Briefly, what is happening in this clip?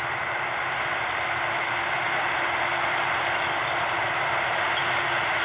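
AGCO Challenger MT775E rubber-tracked tractor's diesel engine running under load as it pulls a Horsch Joker disc harrow through the soil, a steady mechanical rush. It grows louder as the tractor comes close.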